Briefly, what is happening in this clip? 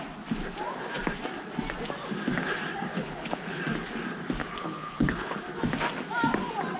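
Footsteps knocking on raised boardwalk decking, step after step at a walking pace, with faint voices of other people in the background.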